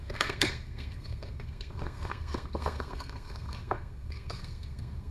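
Toy packaging being handled, crinkling and crackling in irregular bursts, with a couple of sharper crackles about half a second in and lighter rustles after.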